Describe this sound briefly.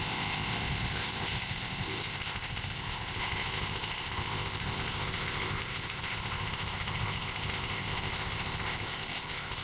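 Small engine of a self-propelled reaper-binder running steadily under load as it cuts wheat.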